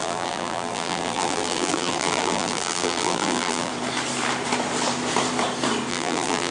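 Bare feet slapping and scuffing on foam mats as two grapplers clinch and shuffle, with a cluster of sharper slaps and thuds about one and a half to three seconds in.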